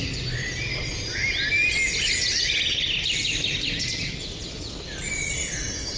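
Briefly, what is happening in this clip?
Several songbirds singing and calling together.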